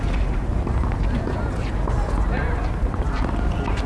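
Sounds of an outdoor hard tennis court between points: scattered short knocks of balls and shoes on the court over a steady low background, with faint distant voices.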